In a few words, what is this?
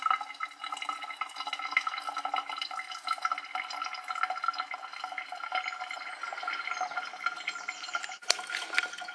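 pouring water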